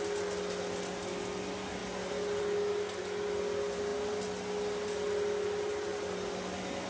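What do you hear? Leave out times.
Riccar Vibrance Classic upright vacuum cleaner running over plush carpet: a steady motor whine over rushing airflow, rising and falling slightly as it is pushed back and forth.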